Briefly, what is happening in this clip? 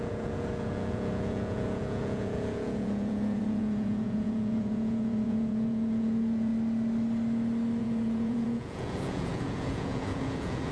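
VW Golf Mk3 VR6 Syncro's narrow-angle six-cylinder engine heard from inside the cabin under way, a steady drone that holds its pitch for stretches and breaks off and resumes a few times.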